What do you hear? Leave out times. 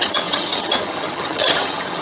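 Stainless-steel saucepan handled on an electric coil burner, giving several short bursts of clicking, rattling metal clatter.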